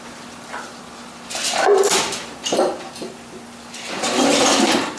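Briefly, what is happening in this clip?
Rope creaking through a pulley, with clinks from the chain and weight plates as they are hoisted against a glued wood-block joint.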